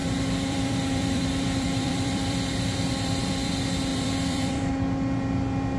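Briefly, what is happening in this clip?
Doosan DCM 2740 CNC bridge mill running, a steady machine hum with a clear low tone and fainter higher tones as its head and table move.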